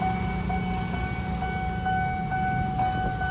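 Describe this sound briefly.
Railway level-crossing warning siren holding one steady high tone, signalling that the barriers are coming down for an approaching train. Underneath is a steady low rumble of motorcycle and car engines waiting at the crossing.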